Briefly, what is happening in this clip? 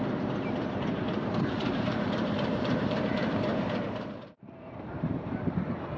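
Passenger train moving through a station, its steel wheels rumbling and clattering on the rails.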